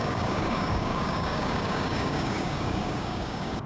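A car running with a steady rushing sound, which cuts off abruptly near the end.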